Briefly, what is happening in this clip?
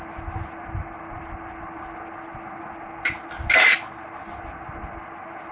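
Light handling at a glass mixing bowl while powdered sugar is tipped in.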